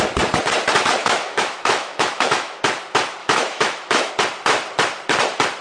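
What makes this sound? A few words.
rifle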